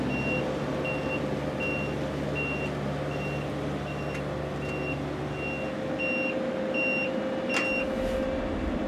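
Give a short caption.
Claas Lexion 560 combine harvester's engine running steadily, opening with a rush of grain pouring into a trailer.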